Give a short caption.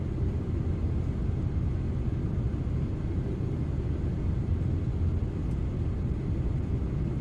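Jet airliner cabin noise on final approach: a steady low rumble of the engines and rushing air.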